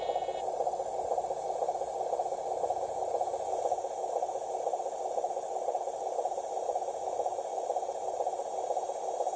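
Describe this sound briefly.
Radio-controlled model tractor-trailer truck's electric motor and gears whirring steadily as it drives.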